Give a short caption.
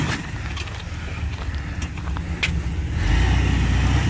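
Jeep Wrangler TJ's engine running at crawling speed as it picks its way over a rock garden, its sound rising and falling several times, with a low rumble of wind on the microphone.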